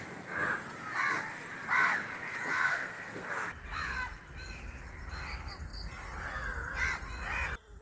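Crows cawing over and over, about one harsh call every second, with a low steady rumble underneath from about halfway through.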